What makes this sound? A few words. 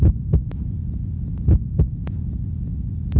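intro soundtrack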